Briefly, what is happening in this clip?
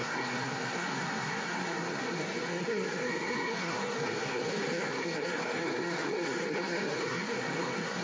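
Steady Lynx helicopter noise played through loudspeakers, a constant mechanical din with several steady tones, mixed with the whir of a small quadcopter's rotors as it hovers.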